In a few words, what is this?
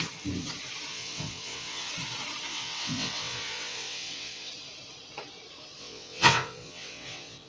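frying oil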